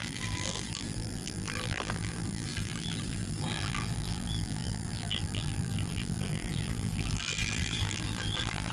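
Outdoor ambience with a steady low rumble, a few short chirps from small birds, and scattered clicks and a rustle near the end from a bag of coffee beans and camp gear being handled on the table.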